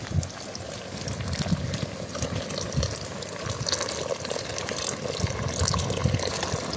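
Milk poured from a carton in a steady stream into a pot of milk over a wood fire, starting about a second in.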